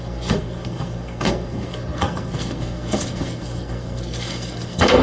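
Knocks and handling noises as a fish shipping box is opened and its flat white lid lifted and set aside, a short knock roughly every second, with a louder scrape about five seconds in. A steady low hum runs underneath.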